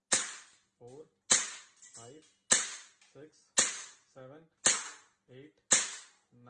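Umarex Beretta M92A1 blowback CO2 BB pistol firing six sharp shots, about one a second, in slow aimed fire.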